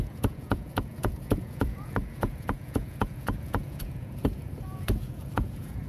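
A knife chopping grilled pig head meat on a wooden chopping block in quick, even strokes, about three to four a second, slowing and spacing out near the end with one heavier chop.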